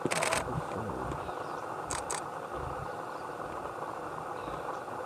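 Camera shutter firing a quick rapid-fire burst near the start, then two short shots about one and a half seconds in, over a steady background hiss with a faint high steady tone.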